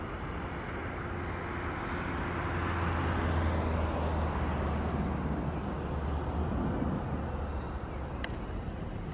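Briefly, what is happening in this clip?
Boeing 737 jet engines.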